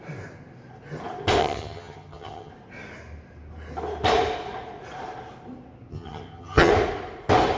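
Barbell loaded with bumper plates striking rubber gym flooring: four heavy thuds, each with a short metallic ring from the bar and plates. The last two come less than a second apart, as the bar is dropped and bounces.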